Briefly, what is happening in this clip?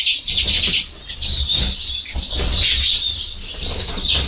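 Flock of small finches, Eurasian siskins and common redpolls, twittering at a feeder, with repeated short flurries of wing flutter as birds land and take off.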